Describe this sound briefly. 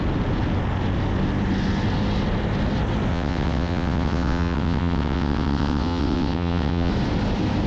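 Motorcycle engine running at speed on the road, its pitch rising and falling gently with the throttle, under a steady rush of wind on the microphone.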